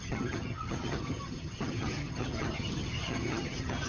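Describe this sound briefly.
Loaded open freight wagons rolling past at close range, their wheels clicking over the rail joints in a steady run of knocks.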